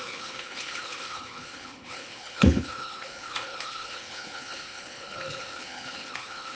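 Battery-powered electric spice grinder running steadily as it grinds seasoning, a small motor whine that wavers slightly. A single sharp knock about two and a half seconds in.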